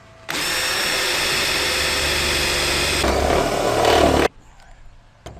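Cordless drill boring a 20 mm hole through the van's sheet-metal roof: the drill runs steadily for about three seconds, then goes louder and coarser for about a second before stopping suddenly. A few small clicks follow.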